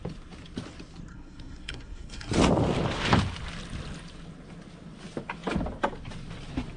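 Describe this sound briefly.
Gear being handled in a small open boat while a fishing net is hauled in: repeated knocks and thumps against the hull over a low steady hum.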